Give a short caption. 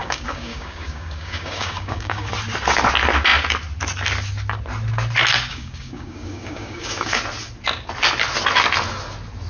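Loose sheets of paper being handled and turned, rustling in several short bursts with pauses between.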